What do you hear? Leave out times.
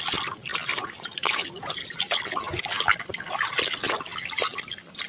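Soapy water splashing and sloshing in a plastic tub as a toy dinosaur is scrubbed by hand, in uneven spurts with dripping.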